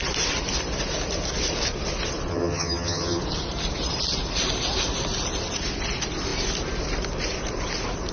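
A metal chain dog leash jingling in irregular clicks, with footsteps and rustling on a dry dirt path.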